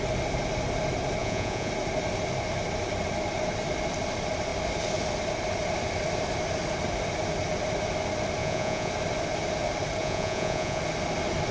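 Steady hum of an engine over a low rumble and hiss, its pitch and level unchanging throughout.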